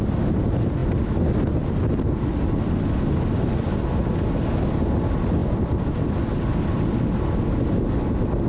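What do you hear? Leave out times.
Sea-Doo personal watercraft running at cruising speed, its engine and jet drive a steady rumble mixed with rushing water and wind buffeting the microphone.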